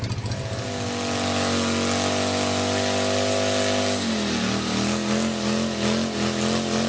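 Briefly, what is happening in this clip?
Harley-Davidson V-twin motorcycle engine held at high revs during a rear-tyre burnout.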